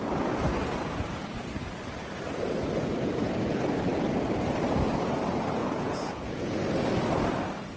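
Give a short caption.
Sea surf breaking on a beach.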